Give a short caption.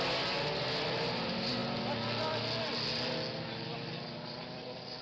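A pack of autocross cars racing past together on a dirt track, many engines running hard at once.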